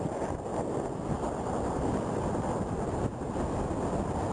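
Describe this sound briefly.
Heavy storm surf breaking and washing against a concrete sea wall.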